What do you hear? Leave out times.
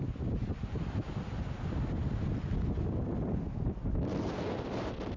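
Strong wind buffeting the camera microphone in rough, rumbling gusts.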